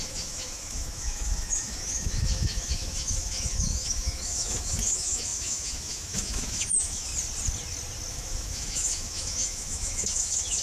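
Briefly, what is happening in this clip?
Outdoor garden ambience: a steady high chorus of insects and birds, with a few short, sharp bird chirps.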